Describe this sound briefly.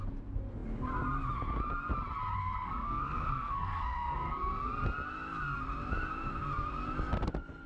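BMW E36 engine heard from inside the cabin, revving up and down over and over while the tyres squeal in wavering screeches as the car slides through corners.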